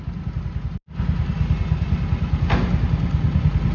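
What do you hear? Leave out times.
Carbureted Yamaha Mio scooter's single-cylinder four-stroke engine, breathing through a PDW racing exhaust with its dB-killer silencer fitted.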